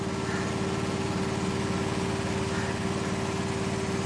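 Cow milking machine running steadily while milking: the 1 HP pump unit gives a constant, even hum with a strong steady tone.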